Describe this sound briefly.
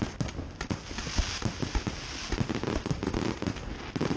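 Fireworks display: a dense, continuous barrage of aerial shell bursts.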